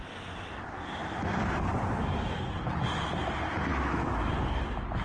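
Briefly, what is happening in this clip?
Nylon rope hauled up hand over hand over a concrete ledge for a magnet fishing magnet.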